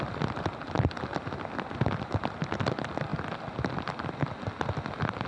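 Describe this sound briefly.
Heavy cloudburst rain falling onto a flooded street: a dense, steady patter of drops with many sharp, close drop hits.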